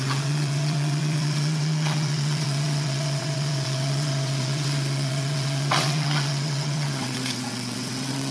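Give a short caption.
Hitachi Zaxis hydraulic excavator's diesel engine running steadily.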